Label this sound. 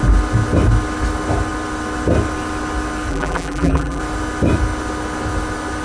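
electrical hum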